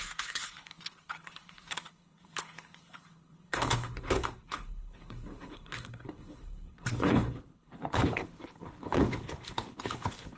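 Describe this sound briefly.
Hard plastic toy guns being handled: irregular knocks, clicks and clunks as they are picked up, turned over and set down on a tabletop, some of them loud.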